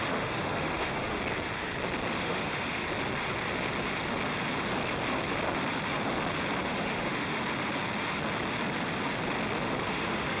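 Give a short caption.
Steady wind rushing over the microphone of a motorcycle cruising at speed, with the motorcycle's engine and road noise mixed in beneath it.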